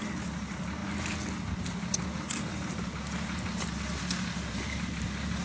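Steady low engine hum, with a few faint clicks.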